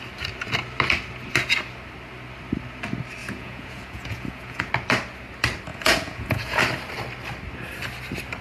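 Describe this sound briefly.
Irregular sharp clicks and knocks of hard plastic being handled on a desk, a DVD case among the items, some in quick clusters and a few louder single knocks.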